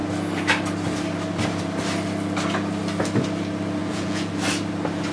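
Steady low hum of a running Miele electric oven, with a few faint ticks.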